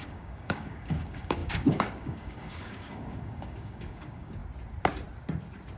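Platform tennis paddles striking the ball and the ball bouncing on the court during a rally: a series of sharp knocks, a quick cluster about one and a half seconds in, then two more about five and five and a half seconds in.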